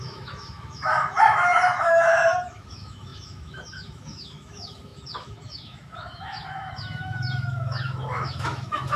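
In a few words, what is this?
rooster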